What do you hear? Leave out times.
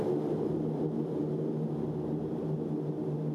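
Saab 2000 turboprop airliner's Allison AE 2100 engines and six-bladed propellers running, heard from inside the cabin as a loud, steady, multi-tone propeller drone with a faint high turbine whine.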